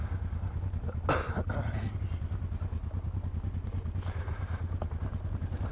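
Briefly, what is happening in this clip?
Honda Transalp 600's V-twin engine idling steadily, close to the microphone.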